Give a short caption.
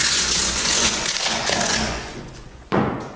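Worn hook-and-loop sanding disc being peeled off the backing pad of a random orbital sander.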